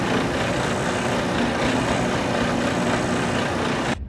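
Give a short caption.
Mixer truck engine running steadily while wet mortar slides down its chute and slumps into a plastic tub.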